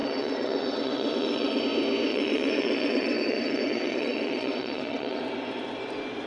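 Lionel O-gauge model passenger train rolling past close by, its wheels rumbling steadily on the three-rail track. The rumble is loudest about one and a half to two and a half seconds in as the diesel locomotives pass, then eases as the coaches go by.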